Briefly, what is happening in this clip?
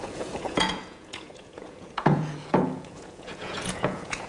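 Several people biting into and chewing sauce-glazed roasted chicken legs, in irregular bites and chews, with now and then a clink of chopsticks or a spoon against the bowls.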